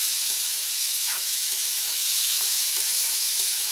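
Chopped tomatoes and onions sizzling in hot oil in a metal kadhai, with a steel spatula scraping and stirring against the pan in repeated irregular strokes over a steady hiss.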